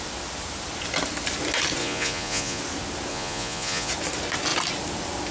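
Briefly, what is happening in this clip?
Tarot cards being moved through a hand-held deck: scattered short clicks and snaps of card stock.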